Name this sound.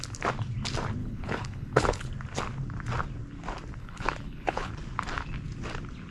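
footsteps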